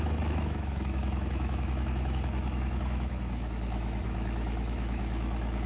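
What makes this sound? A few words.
tractor engine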